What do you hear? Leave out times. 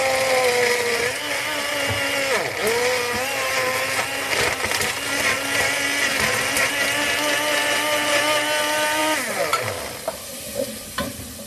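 Single-serve personal blender blending ice cream for a milkshake.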